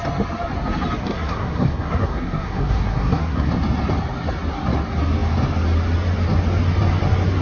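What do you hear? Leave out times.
Heavy diesel engines of a Shantui DH17 crawler bulldozer and a Shacman dump truck running together: a steady, deep drone with a dense rattle.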